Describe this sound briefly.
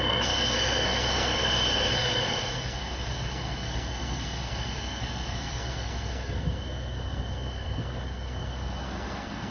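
Hiss of a compressed-air paint spray gun over a steady low mechanical hum, changing abruptly a few times.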